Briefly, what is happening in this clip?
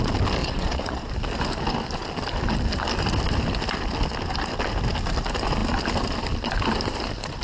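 Canyon Strive full-suspension enduro mountain bike descending a rocky dirt trail: steady tyre and wind noise on the microphone, broken by frequent sharp clicks and rattles as the bike hits rocks and roots.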